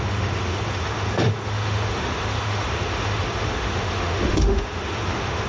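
Two car-body thuds over a steady hiss: an SUV's door slamming shut about one and a half seconds in, then a heavier clunk as its hood is opened near the end.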